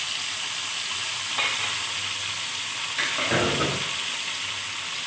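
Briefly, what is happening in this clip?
Hot oil with spices sizzling in a pan as tomato paste is poured in.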